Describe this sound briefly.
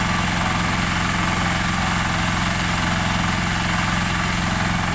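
An engine idling steadily, loud and even, with a fine rapid pulse and a hiss over it.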